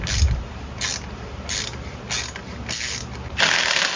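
Hand ratchet wrench clicking in about six short strokes, roughly one every two-thirds of a second, the last one longer, as a stock bolt is backed out.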